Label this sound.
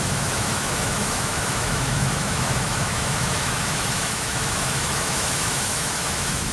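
rainstorm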